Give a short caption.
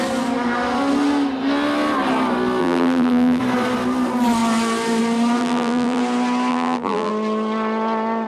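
Honda Civic hillclimb car's four-cylinder engine held high in the revs under hard acceleration, its pitch dropping at each gearshift.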